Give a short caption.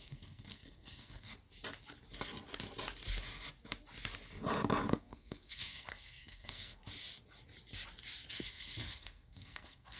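Thin origami paper being folded and pressed into creases by hand: irregular crinkling and rustling with small sharp crackles.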